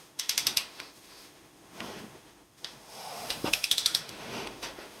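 Ratchet wrench clicking in two quick runs, about half a second in and again near four seconds, as the handle is swung back on a stud-removal tool while undoing the head studs of a Ford flathead V8 block.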